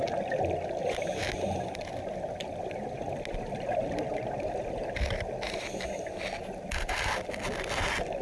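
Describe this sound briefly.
Muffled underwater sound through a GoPro's waterproof housing.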